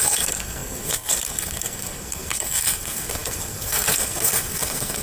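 Metal digging blade chopping through the base of a bamboo shoot among dry bamboo litter: a few sharp knocks, the loudest about a second in, with rustling of dry leaves between them.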